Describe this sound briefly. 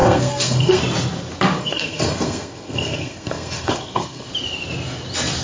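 A few sharp metallic clicks and knocks of tools and small parts being handled on a workbench.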